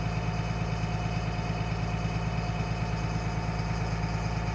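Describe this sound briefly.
An M1078 LMTV military truck's diesel engine idling steadily, heard from inside the cab.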